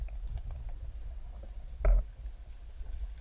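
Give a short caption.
Muffled underwater rumble of moving water against a submerged camera.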